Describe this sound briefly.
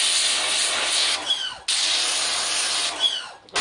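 Pressure washer spraying a jet of water onto a steel car door: a steady, loud hiss over the low hum of the machine.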